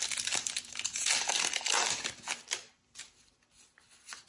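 Foil Pokémon booster-pack wrapper crinkling as it is torn open, a dense crackle for about three seconds, then quiet with a few faint rustles as the cards are handled.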